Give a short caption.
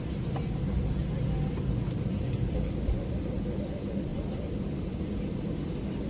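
Steady low cabin rumble of a Boeing 737-800 airliner taxiing, engines and wheels on the wet taxiway, as it turns onto the runway.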